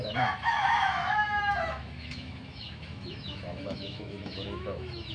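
A rooster crows once, about half a second in, lasting about a second and a half; it is the loudest sound. Short high chirps from small birds repeat two or three times a second around it.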